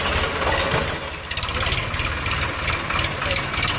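Heavy diesel engine running steadily at low speed with a rapid low throb. From about one and a half seconds in, a series of light sharp ticks comes about three times a second.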